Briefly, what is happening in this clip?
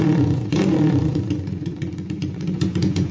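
Yamaha Jupiter Z single-cylinder four-stroke engine, bored out to 140cc, running on a test stand.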